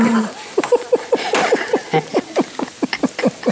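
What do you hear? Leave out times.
A wooden spoon squeaking against a pan as it stirs and works thick mashed sweet potatoes.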